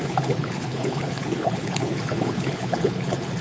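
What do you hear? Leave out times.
An induction hob is switched on: a button click and two short high beeps.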